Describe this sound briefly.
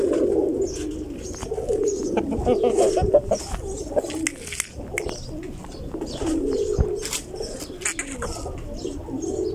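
Caged pigeons cooing without pause, many calls overlapping, with high chirps of small birds over them.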